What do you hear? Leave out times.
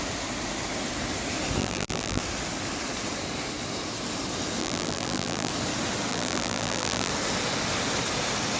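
Mountain stream rushing over granite rock through a narrow channel and small waterfalls: a loud, steady rush of water.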